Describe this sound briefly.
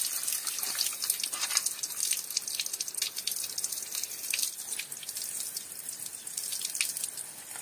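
Water running from an outdoor tap into an aluminium bowl and spilling over it onto stone, with many small splashes and drips.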